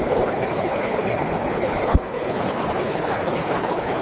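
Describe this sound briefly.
Shallow rocky river rushing steadily over stones and boulders.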